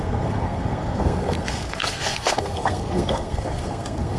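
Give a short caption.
Steady low rumble around a kayak on moving water under a bridge.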